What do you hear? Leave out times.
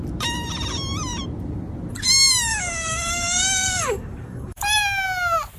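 Kittens meowing: three high meows.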